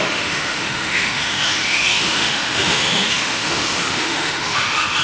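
Electric 4x4 short course RC trucks running on a dirt track: a high motor and gear whine that rises and falls as they accelerate and back off.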